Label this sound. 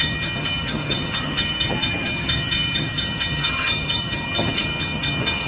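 passenger train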